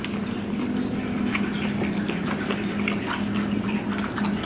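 Scattered soft wet clicks of eating cooked octopus tentacle, over a steady low hum.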